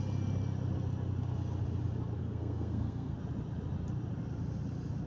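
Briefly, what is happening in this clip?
Motorcycle engine running steadily at low road speed, with wind and road noise on the ride-along microphone.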